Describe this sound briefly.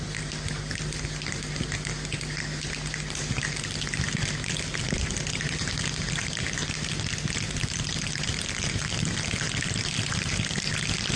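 A large group imitating rain with their hands: a dense patter of many small clicks from finger snapping and hand rubbing that grows steadily louder and thicker, like rain building to a downpour.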